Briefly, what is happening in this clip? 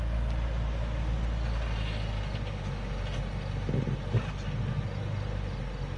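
A Hoa Mai truck's diesel engine runs at a low, steady drone as the truck creeps down a steep dirt track, its level rising and falling.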